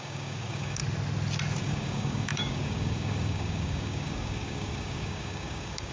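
A few sharp clicks as the quill float and its thread whipping are handled close to the microphone, over a low steady hum that swells and then eases.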